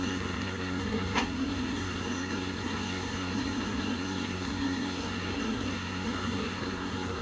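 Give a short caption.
Heavy construction machine's diesel engine running steadily.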